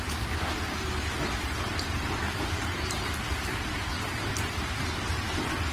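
Water pouring through a dam's open spillway gates and churning in the channel below: a steady, even rush of noise with a low rumble.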